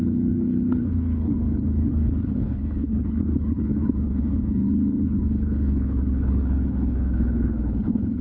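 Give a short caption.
Off-road ATV (quad bike) engine running under throttle, its pitch rising and falling several times as it revs.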